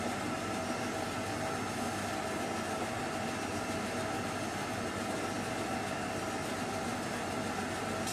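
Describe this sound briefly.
Automatic band saw log-cutting machine for jumbo toilet paper rolls running steadily.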